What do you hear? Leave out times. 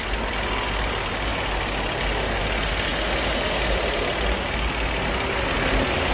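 A steady low background rumble, like distant traffic, with a few faint clicks and taps from handling wires and a small toggle switch as a wire is connected.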